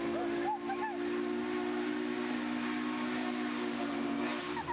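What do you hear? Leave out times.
Steam locomotive's chime whistle blowing two long blasts.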